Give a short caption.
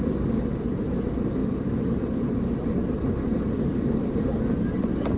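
Steady low rumble of a moving road vehicle.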